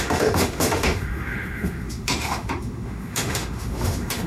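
Scattered light clicks and taps of a flat screwdriver prying and scraping at the metal tabs and edges of a wooden crate lid.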